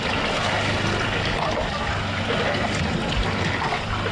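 Fishing boat at sea: the boat's engine idling as a low steady hum under wind and water noise, with a few short sharp knocks on the boat.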